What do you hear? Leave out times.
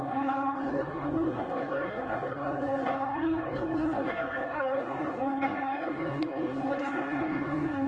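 The church bells of St Mark's Campanile ringing a full peal, several bells struck over and over so that their tones overlap into one continuous, loud ringing.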